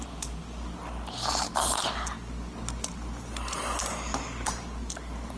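Scattered light clicks and taps of a plastic fidget spinner being handled on a stone countertop, with a couple of brief rustles about one and a half and three and a half seconds in.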